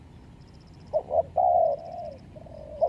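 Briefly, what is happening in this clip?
Spotted dove cooing over and over, short coo notes in groups of two or three.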